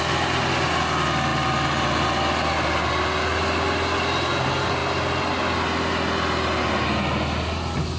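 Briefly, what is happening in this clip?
Massey Ferguson 385 tractor's diesel engine running hard under heavy load, pulling a fully loaded sugarcane trolley, a steady drone with black smoke pouring from the exhaust.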